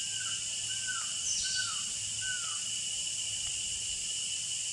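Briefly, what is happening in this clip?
Constant chorus of cicadas, a steady high-pitched drone, with trogons calling over it in several short runs of soft, repeated down-slurred notes.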